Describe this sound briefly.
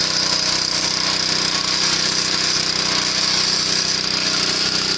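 Small engine-driven water pump running steadily, pumping water through its hose to flood a rice paddy.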